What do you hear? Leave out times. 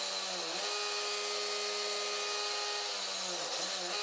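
Steel sheet clattering and scraping as it is handled and cut on a manual lever shear.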